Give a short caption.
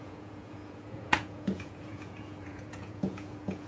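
Wooden rolling pin rolling out paratha dough on a granite countertop, giving irregular sharp clicks and knocks as the pin's ends and handles bump the stone.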